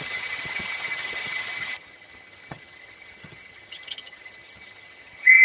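Steady splashing of falling water, which stops about one and a half seconds in. Near the end a guard's whistle blows, one short blast and then a longer, louder one.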